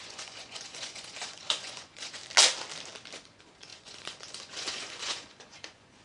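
Clear plastic packaging bags crinkling and rustling as they are handled to take out phone-line cords, with one loud crackle about two and a half seconds in. It dies down over the last two seconds.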